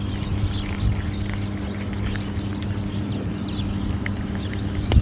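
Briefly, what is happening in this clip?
Cats crunching dry kibble close up, a run of small crisp clicks over a steady low hum.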